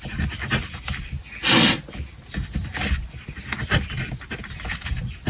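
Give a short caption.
Pen writing on paper in many faint short strokes.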